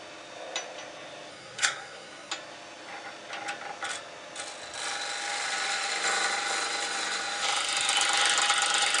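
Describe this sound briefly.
Turning tool cutting a spinning Golden Cypress blank on a Record Power Coronet Herald wood lathe.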